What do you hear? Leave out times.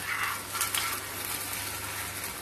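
Grated-potato pancake batter sizzling as it fries in hot oil in a nonstick frying pan, a steady crackling hiss.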